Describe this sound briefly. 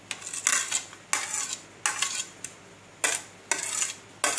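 Diced onion and green chili being scraped off a ceramic plate into a ceramic salad bowl: a dozen or so short, irregular scrapes and clinks of crockery.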